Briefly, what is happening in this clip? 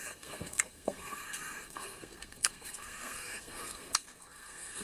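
A person eating rice and beef curry by hand: wet chewing and lip-smacking with many irregular sharp smacks, along with fingers scraping and squishing the food on the plate.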